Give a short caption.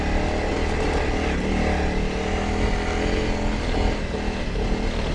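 Dual-sport motorcycle engine running while riding a trail, its pitch rising and falling with the throttle over a steady rushing noise.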